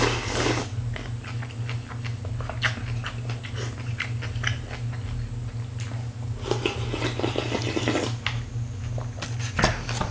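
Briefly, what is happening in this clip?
Close-up eating sounds: food pushed from a foam takeout tray into the mouth with chopsticks and chewed.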